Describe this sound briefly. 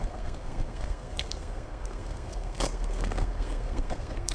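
Close-miked eating sounds: slurping and chewing a mouthful of fried Aceh noodles (mie Aceh goreng), with many small wet mouth clicks over a low steady hum.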